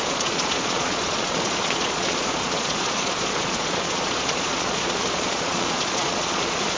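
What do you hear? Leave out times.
Steady rain: an even hiss with a light patter of drops.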